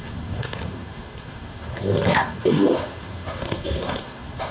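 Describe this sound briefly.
A French bulldog eating a peeled banana: wet chewing, biting and lip-smacking sounds in irregular bursts.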